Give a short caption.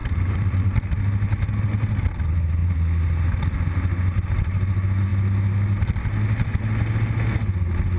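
Motorcycle engine running on the move, with heavy wind and road noise.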